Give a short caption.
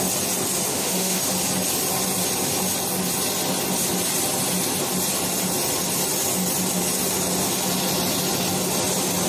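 CO2 laser cutting machine running as it cuts paper: a steady noise with a low hum.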